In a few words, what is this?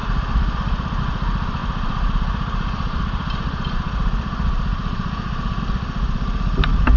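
road noise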